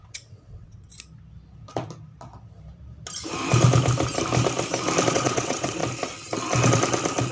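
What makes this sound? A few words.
sewing machine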